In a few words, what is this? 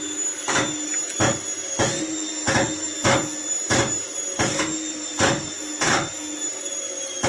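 washing machine motor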